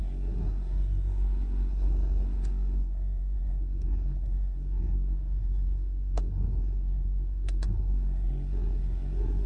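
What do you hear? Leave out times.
Keys jangling and clicking at the ignition.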